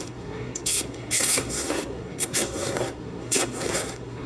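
Close-up eating sounds: about six short, noisy slurps and mouth noises at irregular intervals.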